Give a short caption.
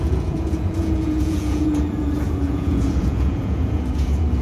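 MTR M-Train electric train heard from inside the car while running: a steady low rumble with a motor whine that glides up and down, and scattered clicks from the wheels on the rails.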